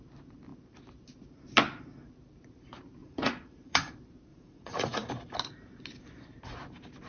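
A few sharp clicks and taps, the loudest about one and a half seconds in, and a brief rustle around five seconds in: wooden colored pencils and a coloring book being handled on a table.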